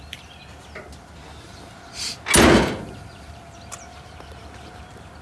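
Trunk lid of a 1967 Chevelle being shut, closing with one loud slam about two and a half seconds in.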